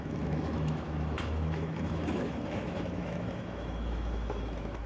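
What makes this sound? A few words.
scooter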